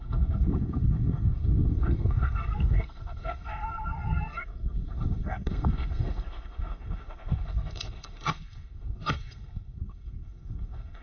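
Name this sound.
pistol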